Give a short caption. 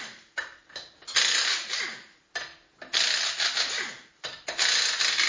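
Pneumatic impact wrench rattling in a series of short bursts, spinning off a car's wheel lug nuts.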